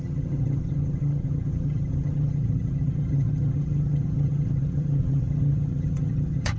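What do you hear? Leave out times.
Zastava Yugo's small inline-four engine running steadily, heard from inside the cabin as the car creeps forward in low gear; its note wavers a little early on.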